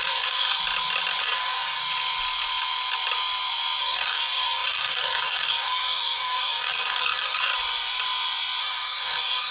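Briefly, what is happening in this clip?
Laptop running: a steady fan whir with a thin whine.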